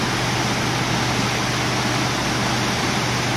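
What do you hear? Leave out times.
Water rushing into a canal lock through the upstream gate sluices as the chamber fills, a steady even rush.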